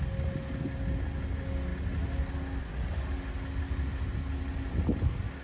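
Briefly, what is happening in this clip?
Link-Belt 490 X4 crawler excavator's diesel engine running and working under varying load as it digs and swings, its note swelling and easing. Several knocks and clunks from the bucket scraping dirt and tipping its load into a side-dump trailer.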